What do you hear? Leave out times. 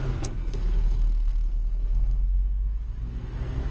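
Volvo C300-series 6x6 military truck's straight-six petrol engine, heard from inside the cab as the truck pulls away through the gears: the engine note rises, drops at a gear change and rises again several times, with a couple of sharp clicks along the way.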